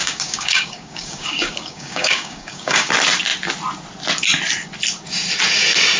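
Mouth noises of a person eating rice and pork curry by hand: chewing and lip smacks with fingers working the food on the plate, heard as an irregular scatter of short clicks and smacks.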